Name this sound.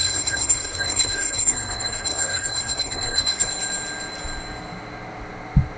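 bell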